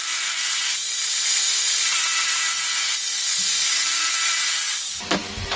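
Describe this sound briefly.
Benchtop table saw running, its blade cutting through a wooden board.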